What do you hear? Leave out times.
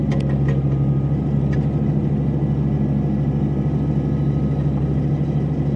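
New Holland TC35 compact tractor's diesel engine running steadily at a constant speed while the backhoe is worked. A few short, sharp clicks and knocks sound over the engine now and then.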